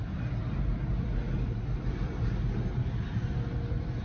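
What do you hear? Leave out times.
Double-stack intermodal freight cars rolling past close by: a steady, even rumble of steel wheels on rail joints, heard from inside a car.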